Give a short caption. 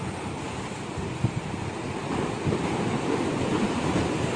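Sea waves washing and splashing against the concrete tetrapods of a breakwater, with wind buffeting the microphone.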